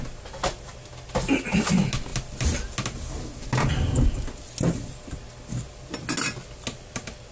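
A string of irregular sharp clicks and light clinks: small tools and parts being handled on a workbench, the loudest about three and a half, four and a half and six and a half seconds in.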